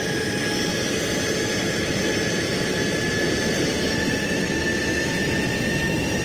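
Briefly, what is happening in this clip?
Airbus A321 jet engines at taxi power as the airliner rolls close past: a steady roar topped by a high turbine whine.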